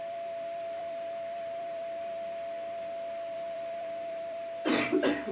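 A steady single-pitch whine, constant in level, with a short burst of noise about five seconds in.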